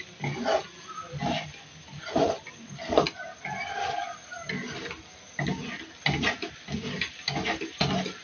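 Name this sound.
spatula in pan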